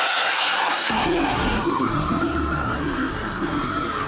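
Laughter for about a second. Then, after a cut, a low rumble with a single slow wailing tone that rises and then falls back, like a distant siren.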